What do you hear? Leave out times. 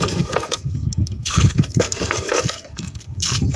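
Water splashing and sloshing against the hull of a small fishing boat under way, in irregular slaps over a steady low rumble.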